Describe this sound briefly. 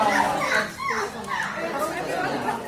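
Overlapping chatter of many children's voices talking at once in a classroom.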